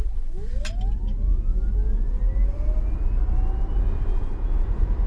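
Tesla Model S 70D's dual electric motors under full acceleration from a standstill, heard inside the cabin. Several motor whine tones climb steadily in pitch over a loud low rumble of tyres on the road, which starts suddenly at launch.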